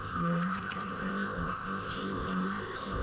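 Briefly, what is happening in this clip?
1979 Arctic Cat Jag 3000 snowmobile's two-stroke engine, heard on board.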